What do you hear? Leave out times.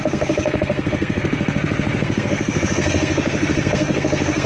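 Circular saw bench running steadily while boards of waru wood are fed through the blade.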